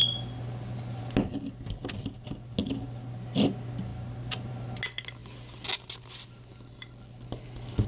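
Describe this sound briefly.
Handling noise from a glazed ceramic turtle whistle pendant on a cord: scattered clicks and light clinks of the clay piece against fingers and a hard surface, with a steady low hum underneath.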